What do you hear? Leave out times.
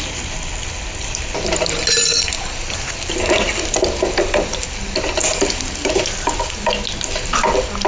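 Seafood scallion pancake batter frying in oil in a nonstick pan.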